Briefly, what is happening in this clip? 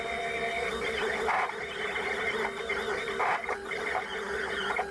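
Robox Dual 3D printer's stepper motors whining as the print head moves between points during automatic bed leveling, heard sped up, with short rising and falling pitch glides as the motors speed up and slow down.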